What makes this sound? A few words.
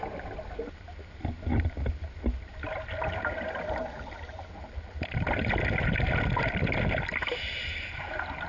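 scuba bubbles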